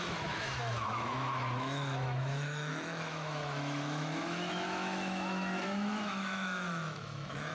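Classic car's engine revving up and down, its pitch rising and falling every second or so as it is driven hard through tight turns, with tyres squealing.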